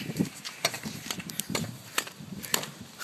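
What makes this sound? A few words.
thuds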